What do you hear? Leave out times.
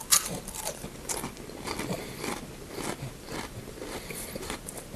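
Close-up crunching and chewing of Flamin Hot Cheetos and onion rings: a steady run of sharp crunches.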